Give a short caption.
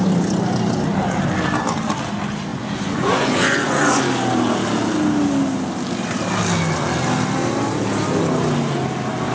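A pack of classic V8 muscle racing cars, Ford Mustangs among them, racing past through a corner. Several engines sound at once, their pitch rising and falling as the drivers brake, change gear and accelerate.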